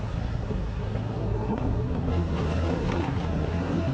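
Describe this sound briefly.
Can-Am Defender side-by-side's engine running as it drives.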